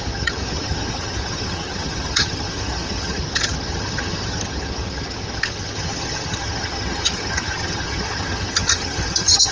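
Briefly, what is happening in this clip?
Lock pick clicking against the pins inside a Miwa U9 lock cylinder: sparse, sharp metallic ticks at irregular times.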